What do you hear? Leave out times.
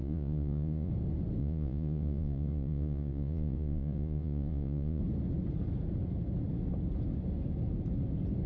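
Cabin noise of a Boeing 767-300ER on the ground, heard from a seat over the wing: a loud, steady, low rumble of the jet engines and the aircraft rolling.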